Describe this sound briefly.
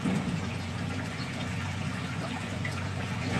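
Water trickling steadily in a mud crab fattening tank, over a steady low hum.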